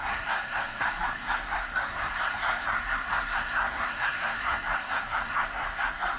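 HOn3 model steam train running along the track, giving a steady rhythmic beat of about three to four pulses a second.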